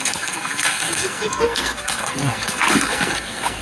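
Footsteps splashing and sloshing through a shallow, muddy, rocky stream, several separate splashes, with faint voices.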